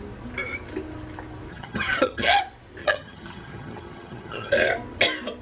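A man gagging and retching over a bowl after a mouthful of food he can't stomach: a cluster of harsh heaves about one and a half seconds in, a shorter one a moment later, and more near the end.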